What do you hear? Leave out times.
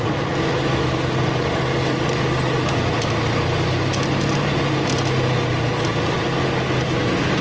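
Engine of a moving road vehicle heard from inside it.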